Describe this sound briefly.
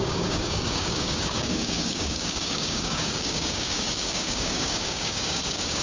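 Thunderstorm: steady heavy rain falling.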